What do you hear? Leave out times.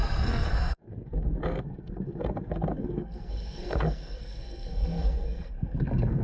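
Underwater audio of scuba diving, heard through a camera housing.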